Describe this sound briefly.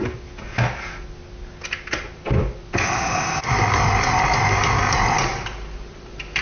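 Sharp knocks and clatter of a stand mixer's bowl and dough hook being handled.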